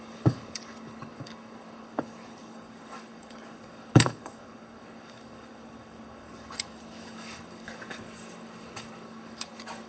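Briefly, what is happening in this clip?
Metal tools and puller parts knocking and clinking against an aluminium motorcycle crankcase and the workbench while a crankshaft puller is set up to draw the crankshaft into the case. There are sharp knocks early.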